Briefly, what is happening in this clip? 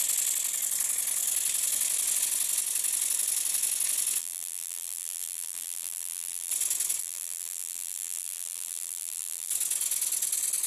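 Jensen 20 toy steam engine running steadily with a mechanical whir and a hiss of steam while belt-driving small Jensen 15 generators.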